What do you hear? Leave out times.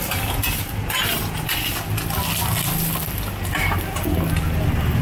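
Market background noise: scattered light clinks and knocks of kitchenware over a low steady hum.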